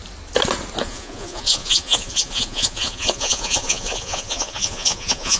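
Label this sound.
goat kid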